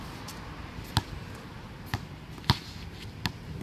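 Basketball bouncing on a hard outdoor court: five sharp bounces at uneven spacing, the ball coming down after a shot and then being dribbled.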